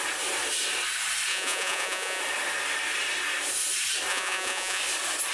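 Compressed-air blow gun blowing dust out of a removed brake drum: a loud, steady hiss of air that cuts off just after it ends.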